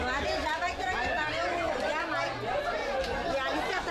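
Several people chatting at once, close by, with overlapping voices.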